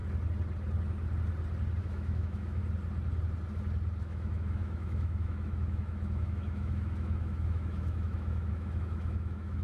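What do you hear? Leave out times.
Light aircraft's piston engine running steadily at low power, heard from inside the cabin as an even, loud drone.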